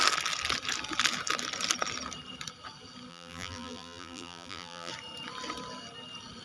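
Crackling, rustling handling noise for a couple of seconds near the start, the sound of fishing tackle being handled while the hook is changed. After it, only faint short high tones over low background noise.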